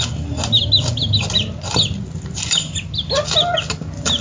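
Chickens clucking, mixed with sharp, scattered clicks and scrapes as a snakehead fish is scaled against a bonti's curved blade.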